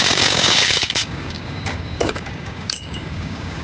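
Electric impact wrench hammering on the bolts of a truck differential's crown wheel for about a second and a half, then stopping. A sharp metallic clink follows about two and a half seconds in.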